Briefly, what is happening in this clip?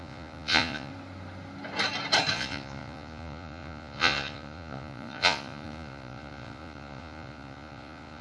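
Komatsu hydraulic excavator's diesel engine running steadily as it digs a dirt bank, with sharp clanks from the digging.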